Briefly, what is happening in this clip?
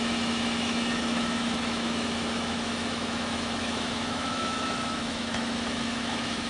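Steady mechanical drone of a Doosan crawler excavator running a Daedong hydraulic vibratory sheet pile driver, with one low hum held throughout.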